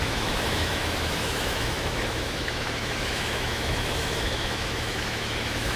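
Motorcycle riding at about 30 km/h on a wet road: a steady engine hum under an even rush of wind and tyres on the wet tarmac.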